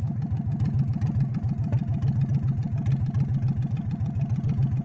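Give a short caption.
An engine running steadily, a low hum with a fast, even pulse that does not change.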